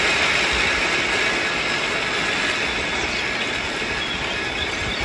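Car of the water-powered Lynton and Lynmouth cliff railway running on its rails: a steady rumble and rushing noise that eases off slightly.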